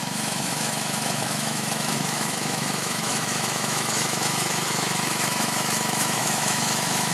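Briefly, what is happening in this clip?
Small go-kart engine running steadily as the kart drives laps on grass, an even drone with little change in pitch.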